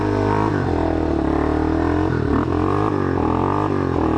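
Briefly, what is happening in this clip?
Small ATV engine running continuously as the quad is ridden, its revs rising and falling, with occasional clatter.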